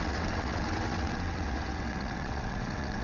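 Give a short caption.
Engine of a Great Planes Slow Poke RC model airplane running in flight, heard from a camera mounted on the plane.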